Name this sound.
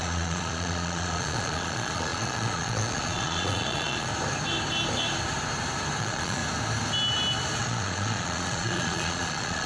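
background rumble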